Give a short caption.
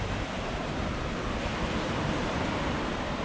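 Surf washing onto a sandy beach.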